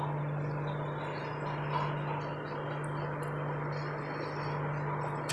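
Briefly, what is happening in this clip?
Steady low hum of a freezer running.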